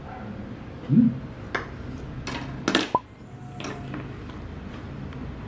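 Metal cutlery clinking on a ceramic plate during a meal: a few sharp clicks of a spoon and fork, one ringing briefly. A short low sound, rising in pitch, comes about a second in.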